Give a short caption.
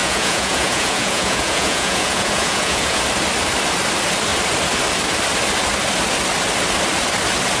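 Steady rush of whitewater from a mountain river tumbling over rocks in small cascades into a pool.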